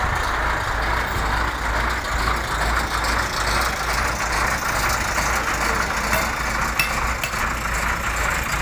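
Heavy truck's diesel engine idling, a steady low rumble.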